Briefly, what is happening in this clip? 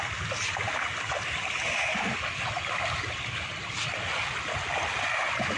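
Outdoor wind noise on the microphone: a steady rushing hiss and rumble, with scattered faint small splashes of water.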